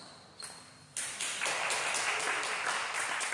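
Table tennis ball clicking off bat and table a few times, then a burst of rapid clapping from a small audience about a second in, running on as the point ends.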